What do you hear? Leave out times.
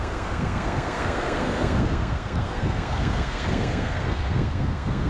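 Wind buffeting the microphone in a steady, gusty rumble over the hiss of surf breaking on a sandy beach.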